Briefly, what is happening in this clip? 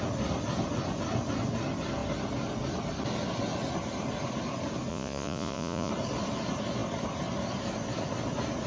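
Handheld gas blowtorch flame running with a steady hiss as it melts grated cheese on a foil tray.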